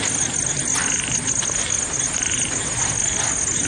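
Crickets trilling steadily, with a second, lower chirping call pulsing about once a second.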